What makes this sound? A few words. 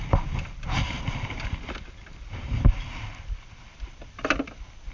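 outboard motor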